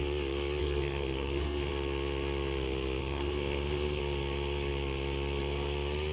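Gas-powered ice auger drilling into lake ice. The engine runs loud and steady at high speed under load, its pitch wavering slightly as the bit cuts.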